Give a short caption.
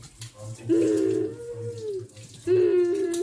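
Kitchen tap running into a sink while something is rinsed under the stream.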